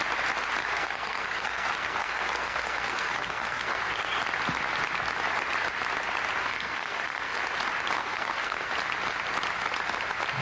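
A large audience applauding: a long, steady ovation of many hands clapping.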